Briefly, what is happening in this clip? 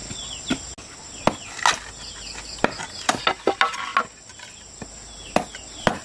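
Crickets chirping in short repeated pulse trains over a steady high insect buzz. Irregular sharp knocks and chops, some in quick runs, of hand work on bamboo run through it.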